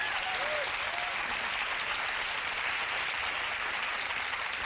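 Studio audience applauding steadily, with a faint voice or two in the first second.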